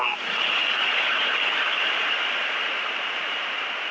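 Steady hiss on a telephone line during a pause in speech, fading slightly over a few seconds.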